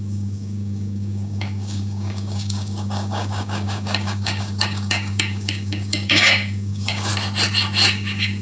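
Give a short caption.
A knife sawing in quick repeated strokes through the crust of a baked potato-and-cheese-filled bread, the blade scraping and clinking on a glass serving plate.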